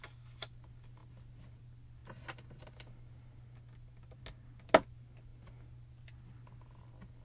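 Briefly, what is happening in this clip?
Scattered light taps and clicks of card stock and stamping tools being handled on a stamping platform.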